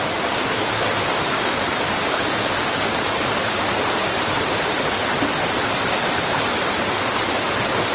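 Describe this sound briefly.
Small rocky forest stream running steadily over a little cascade between boulders.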